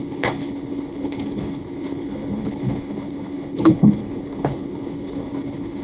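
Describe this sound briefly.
A large cylindrical LiFePO4 cell being handled on a wooden table: a few light clicks.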